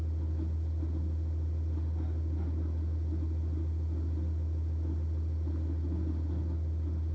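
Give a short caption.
Diesel city bus (a NovaBus RTS with a Cummins ISC inline-six diesel), heard from on board, running with a steady, even engine drone.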